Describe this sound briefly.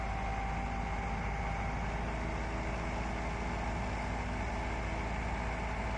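A 95-ton mobile crane's diesel engine running with raised revs and a thin hydraulic whine while it hoists a load.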